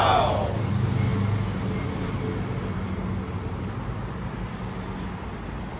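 Steady background road-traffic noise with a low hum. In the first second a loud whistle-like pitched glide falls away and fades out.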